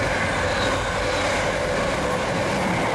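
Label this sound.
train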